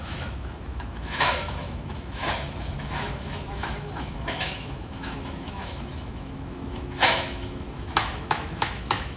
Soundscapes > Urban
street construction
how many kerrytown men does it take to mend a wall own sound recorded with iphone 16 pro voice memos app
airplane, cars, cicadas, ladders, or-crickets